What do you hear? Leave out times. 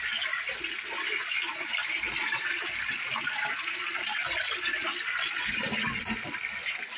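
Cold tap water running in a steady stream onto boiled noodles in a steel colander in a sink, splashing as the noodles are rinsed.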